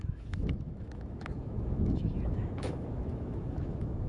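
Wind buffeting the camera's microphone outdoors: an uneven low rumble that rises and falls in gusts, with a few small clicks from the camera being handled.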